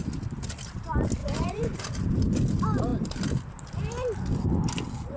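Footsteps and a kick scooter rolling on a tarmac path, with scattered clicks under an uneven low rumble, and short arched calls now and then.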